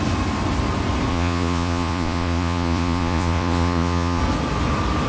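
Steady rush and low rumble of storm wind buffeting the phone's microphone.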